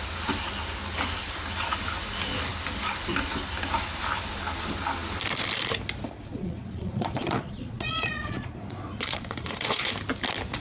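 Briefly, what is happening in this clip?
Pumpkin soup heating in a pan, sizzling over a low hum.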